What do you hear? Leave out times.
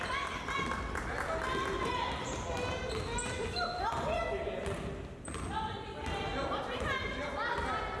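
Basketball bouncing on a hardwood gym floor during play, with players' and spectators' voices and shouts echoing through the gym.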